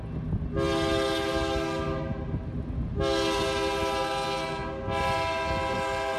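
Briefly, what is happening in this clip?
Kansas City Southern diesel locomotive sounding its multi-chime air horn in a series of long blasts at a grade crossing.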